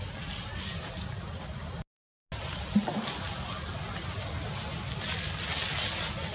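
Forest ambience: a steady high insect buzz, pulsing rapidly at first, over a low rumble. The sound cuts out completely for a moment about two seconds in.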